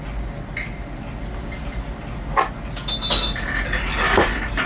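Cutlery on tableware: a fork clinking and knocking against a plate, with a short ringing clink a little past three seconds and sharper knocks about two and a half and four and a half seconds in, over a low steady room hum.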